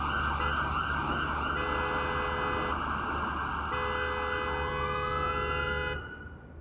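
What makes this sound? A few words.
siren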